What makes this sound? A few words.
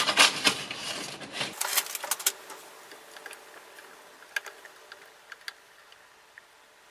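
paper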